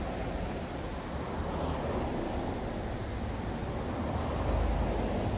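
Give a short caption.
Rushing water of the Little River, a mountain stream, making a steady hiss that shifts slightly in level a few times, with some low rumble underneath.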